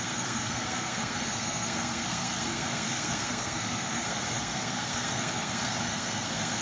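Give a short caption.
Claas Lexion combine harvesters cutting wheat: engines and threshing gear run in a steady drone, with a thin high whine. The drone grows gradually louder as the machines draw closer.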